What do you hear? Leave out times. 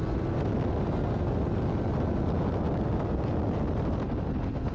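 Motorcycle engine running while riding, its note drifting slowly up and down, nearly buried under loud, steady wind noise on the microphone.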